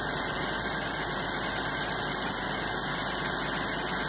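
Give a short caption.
Tractor engine running steadily at an even pitch and level throughout.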